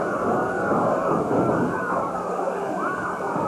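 Wrestling crowd shouting and yelling, many voices overlapping in a steady din, with one rising-and-falling yell standing out about two and a half seconds in.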